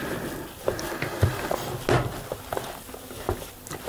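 Gloved hands kneading moist bread-dumpling dough in a plastic bowl: soft squishing with scattered light taps, and one sharp knock about two seconds in.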